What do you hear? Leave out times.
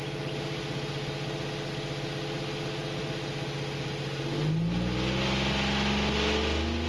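Car engine idling steadily.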